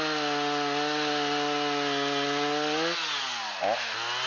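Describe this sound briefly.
Two-stroke gas chainsaw cutting through a felled tree trunk at full throttle, held steady in three long stretches.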